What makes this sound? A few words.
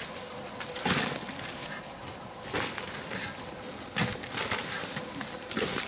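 digging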